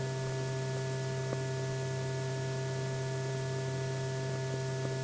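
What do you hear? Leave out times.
Steady low hum with a faint hiss, the background noise of an old film soundtrack between narration lines; no sound from the work itself.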